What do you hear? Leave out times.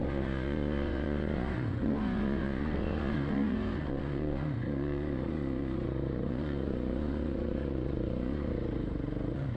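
Single-cylinder dual-sport motorcycle engine ridden off-road.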